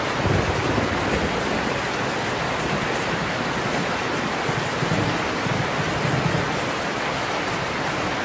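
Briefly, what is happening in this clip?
Heavy rain pouring steadily.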